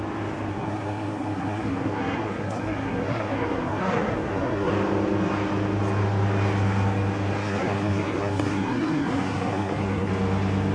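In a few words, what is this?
helicopter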